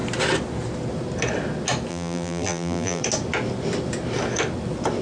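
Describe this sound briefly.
Small steel wrench clicking against the gib adjusting screws and lock nuts on an Atlas lathe's compound slide.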